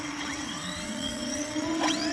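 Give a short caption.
Several electric glider motors and propellers spin up one after another, each a rising whine that settles into a steady drone, building into an overlapping chord.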